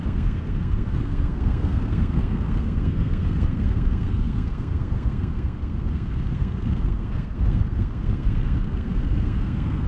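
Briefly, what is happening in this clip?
Heavy wind noise buffeting the microphone over a Honda SCL500 motorcycle's parallel-twin engine, cruising at a steady speed of about 45 mph. The sound stays steady throughout, with no revving or gear changes standing out.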